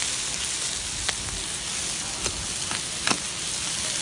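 Whole crabs sizzling on a barbecue grill: a steady frying hiss with about four sharp pops, the loudest about three seconds in.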